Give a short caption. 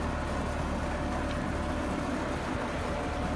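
Massey Ferguson 385 tractor's diesel engine running steadily under load, pulling a potato digger whose chain elevator is lifting potatoes and soil.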